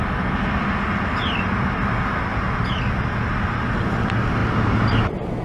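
Carolina wren giving short, high, downslurred chirps about every second and a half over a steady hiss, with one sharp click about four seconds in; the hiss drops abruptly about five seconds in.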